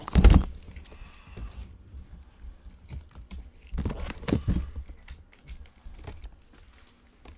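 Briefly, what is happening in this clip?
Computer keyboard being typed on in irregular bursts of clicks.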